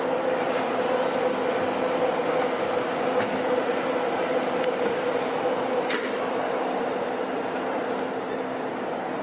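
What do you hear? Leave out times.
Railway station sounds of commuter trains.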